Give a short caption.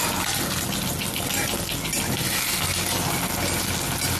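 Beaten eggs sizzling in hot oil in a metal kadai, with a spatula scraping and tapping against the pan again and again as the eggs are scrambled.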